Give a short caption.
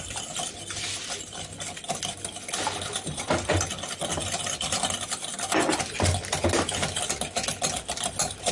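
A wire hand whisk beating eggs and sugar in a glass bowl: a few separate clicks.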